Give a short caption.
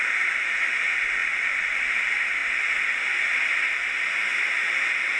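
Steady, even hiss of water rushing past a GoPro's waterproof housing, which is mounted on a scallop dredge towed along the seabed.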